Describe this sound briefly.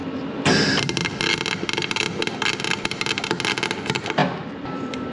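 MIG welder arc crackling as the corner between differential spider gears and the locking plate is welded up.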